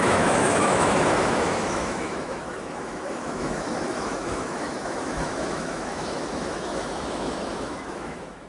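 Heavy rain pouring down in a steady hiss. It is loudest at first and grows quieter over the second and third seconds, then holds at a lower level.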